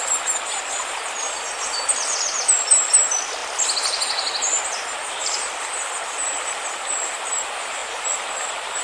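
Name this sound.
bird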